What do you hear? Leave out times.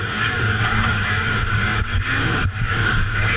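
Racing snowmobile's two-stroke engine revving up and dropping back again and again along the track.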